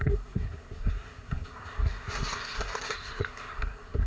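Footsteps of a player moving on a concrete floor, an irregular series of dull thumps, with clothing and gear rustling and a short hiss of rustle a little past the middle.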